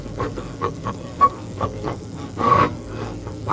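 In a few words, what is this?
breathing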